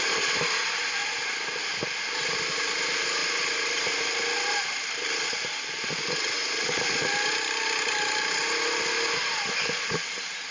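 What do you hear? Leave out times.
Go-kart engine heard from the driver's seat, rising in pitch several times as the kart accelerates and dropping back as the throttle lifts for the corners.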